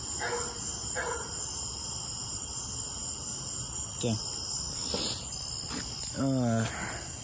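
Steady, unbroken high-pitched trilling of a night-time cricket chorus. A short knock comes about three and a half seconds in, and a brief murmur of a voice follows near the end.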